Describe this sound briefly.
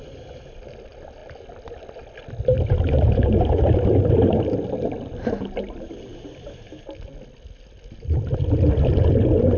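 Scuba diver breathing through a regulator underwater.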